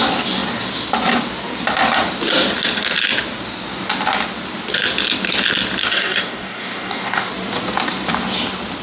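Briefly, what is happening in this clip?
Kitchen knife chopping almonds and cashews on a plastic cutting board: irregular clicks and taps of the blade through the nuts onto the board, with two louder knocks.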